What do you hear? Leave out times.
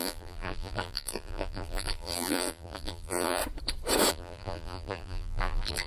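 Close-miked chewing of thick, saucy noodles, with irregular wet mouth clicks and a few louder, longer mouthful sounds now and then.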